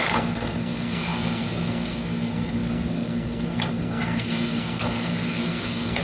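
Gas grill with its burners lit and mushrooms sizzling on the grates: a steady hiss with a low hum under it. There is a sharp click about a third of a second in, and a few lighter clicks near the end.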